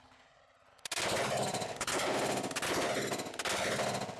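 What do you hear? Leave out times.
Gunfire from an MP5K-type 9mm submachine gun.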